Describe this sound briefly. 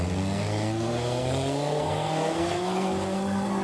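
Engines of several compact demolition derby cars revving hard together, their pitch rising and falling as the drivers work the throttle.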